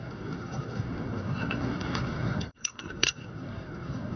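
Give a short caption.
Small steel parts and hand tools clinking and tapping against a steel plate, scattered single clicks over a steady workshop hum.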